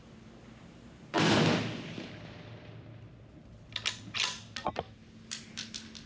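A .308 rifle fires a single shot about a second in, a sharp crack with a trailing echo. A few seconds later come a series of quick metallic clacks as the bolt is worked to eject the spent case and chamber the next round.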